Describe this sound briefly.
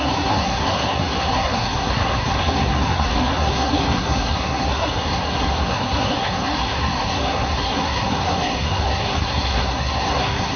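Loaded freight hopper wagons rolling past at speed close by: a steady, loud rumble of steel wheels on rail with clickety-clack over the joints and a steady whine running through it.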